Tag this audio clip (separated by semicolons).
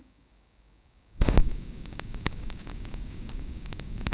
33rpm; album; crackle; LP; needle; noise; pop; record; surface-noise; turntable; vinyl